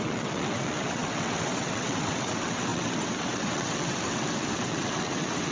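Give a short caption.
Icy mountain river rushing over stones: a steady, loud noise of fast water.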